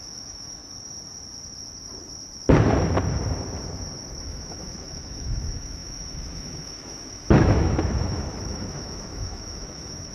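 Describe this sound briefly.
Aerial firework shells bursting.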